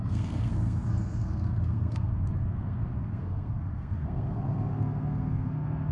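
A motor engine running steadily, its pitch rising a little about three and a half seconds in.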